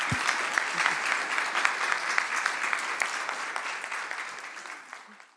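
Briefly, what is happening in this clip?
Audience applauding: many people clapping, starting a moment in, easing a little.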